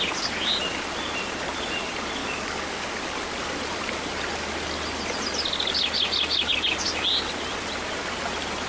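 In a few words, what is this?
bird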